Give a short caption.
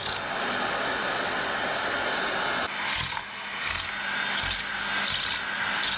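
Vacuum cleaner running steadily, its hose nozzle held against a cat's fur and face, so the suction rush wavers and dips as the nozzle moves and is partly blocked.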